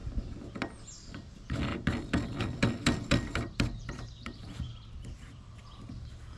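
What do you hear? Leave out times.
Sink drain strainer being fitted and turned by hand.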